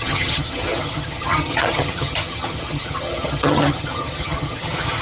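Kitchen handling sounds: a handful of light clicks and knocks from utensils and containers, the sharpest nearly four seconds in, over a low steady hum.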